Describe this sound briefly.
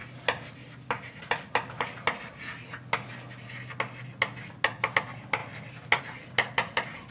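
Writing on a lecture board.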